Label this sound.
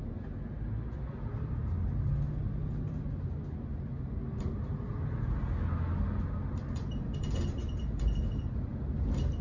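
coach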